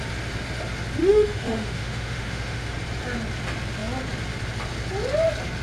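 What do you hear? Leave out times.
Battery-powered TrackMaster toy trains running on plastic track, a steady whirring hum throughout. A few brief voice sounds break in.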